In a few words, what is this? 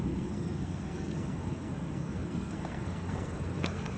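background noise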